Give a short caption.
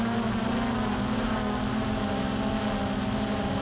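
A drone's motors and propellers whirring steadily in flight, heard close up from the camera mounted on the drone; the drone's pitch wavers slightly as it flies.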